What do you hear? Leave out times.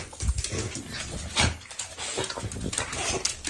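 Shar-pei dog at play on a tiled floor.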